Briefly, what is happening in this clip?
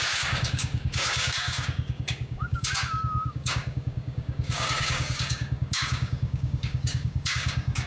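Motorcycle engine idling with a steady, fast low pulse, with louder noisy rushes at intervals over it.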